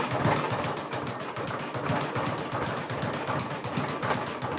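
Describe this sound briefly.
Speed bag being punched in a fast, continuous rattle, the leather bag drumming against its rebound board.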